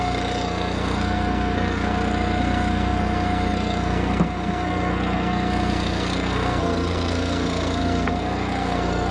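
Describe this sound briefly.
Single-cylinder Honda GX engine of an Eastonmade ULTRA log splitter running at a steady speed just after a cold start, with a few light knocks over it.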